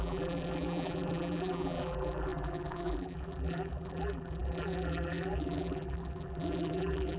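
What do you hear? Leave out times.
Vermeer mini skid steer engine running under load as the machine drives and works its hydraulic grapple.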